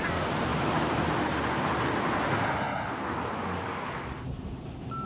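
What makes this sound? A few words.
noise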